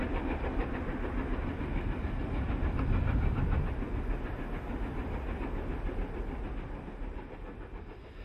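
NSWGR C36 class 4-6-0 steam locomotive 3642 pulling away with its train, its exhaust beating in a rapid, regular chuff that fades steadily as it goes out of earshot.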